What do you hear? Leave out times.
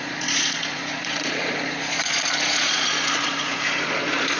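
Granular bonsai soil trickling and rattling out of a cylindrical soil scoop into a pot in several short pours.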